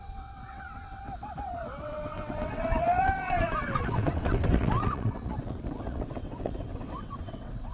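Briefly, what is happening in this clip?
Long drawn-out whoops from riders sliding down a tubing hill: one held on a single pitch.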